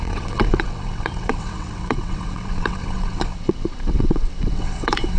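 Off-road SUV's engine running steadily at low speed on a rough dirt track, with frequent sharp clanks and rattles from the bouncing vehicle, the loudest a short cluster about five seconds in.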